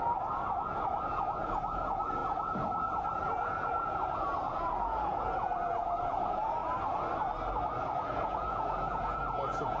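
Emergency vehicle sirens sounding steadily. One slow wail falls and rises about every three and a half seconds, together with a rapid yelping warble.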